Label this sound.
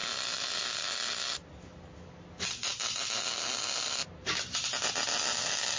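welder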